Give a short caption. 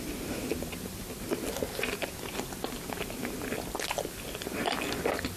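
Someone chewing a strawberry and whipped-cream sandwich on soft white bread: wet mouth sounds with irregular small clicks.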